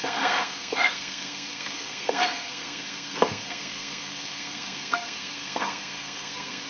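Chef's knife chopping cooked chicken on a cutting board: about six sharp chops at uneven intervals, over a steady background hiss.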